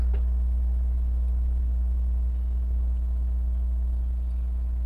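Steady low electrical hum with faint evenly spaced buzzing overtones. Right at the start comes a soft, brief plop as raw eggs slide from a bowl into a blender jar.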